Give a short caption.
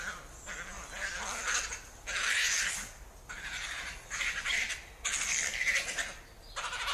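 European badgers fighting.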